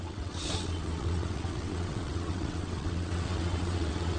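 Steady low machine hum, with a short hiss a little under a second in.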